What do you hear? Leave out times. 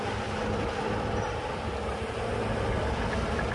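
Diesel engine of heavy earthmoving machinery running steadily at an even pitch.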